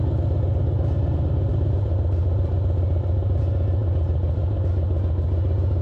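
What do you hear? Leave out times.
Motor vehicle engine running steadily, a loud low drone with a fast, even pulse.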